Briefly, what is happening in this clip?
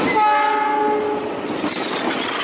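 Freight train of Pertamina fuel tank wagons rolling past close by: a steady rumble and clatter of wheels on rail throughout.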